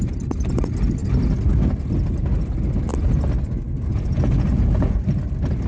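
Car driving on a rough, rutted dirt road, heard from inside the cabin: a steady low rumble with a few sharp knocks and rattles as it goes over bumps.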